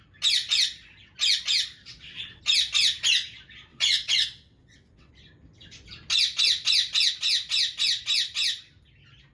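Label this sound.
parakeet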